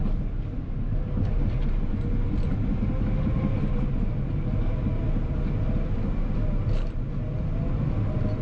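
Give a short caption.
Cat 963K track loader's diesel engine running steadily under load, heard from the operator's cab.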